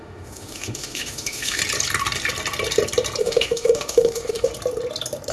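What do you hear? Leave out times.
Thick fresh tomato purée poured from a ceramic bowl into a stainless steel pot.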